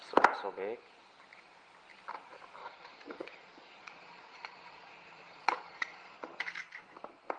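A knife blade cutting the seal along the edge of a cardboard box, with scattered scrapes and sharp clicks as the box is handled.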